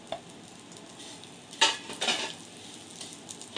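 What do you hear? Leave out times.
Vermicelli frying in hot ghee in a nonstick frying pan.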